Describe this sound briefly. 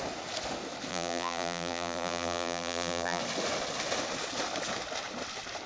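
Poodles swimming and splashing through the water.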